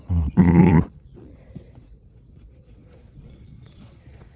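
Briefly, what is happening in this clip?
Zwartbles sheep bleating several times, one call at a time.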